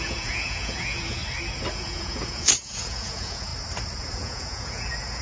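Insects chirping steadily, with a short chirp repeating about twice a second. One sharp click comes about halfway through.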